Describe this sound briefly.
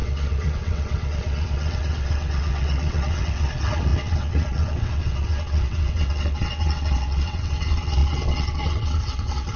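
Chevrolet Silverado pickup's engine idling with a deep, steady exhaust rumble.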